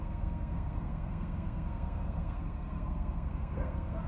405 N Drake Avenue - 405 N Drake Ave., house demolition
demolition of Shirleys house, abandoned since 2005, burnt out 2010, my dogs, Sophie and Shirley barking
IL, USA, 17 July 2010